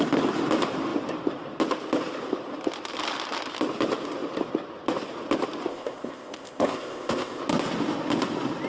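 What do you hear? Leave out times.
Fireworks display.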